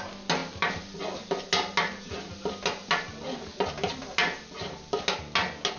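A metal spatula scrapes and clacks against a large steel tantuni pan about three times a second, stirring meat frying in oil. The strokes ease off near the end, and a steady sizzle runs under them.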